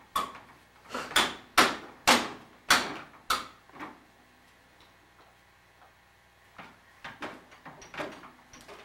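Hard plastic knocks and clacks from a baby banging on the toys and tray of a plastic activity centre: a run of sharp knocks about every half second for a few seconds, then a few quieter ones near the end.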